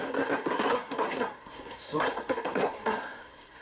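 Plastic containers and a jar being handled and moved about on a wooden board: a run of knocks and clatters in the first second and a half, and another about two to three seconds in.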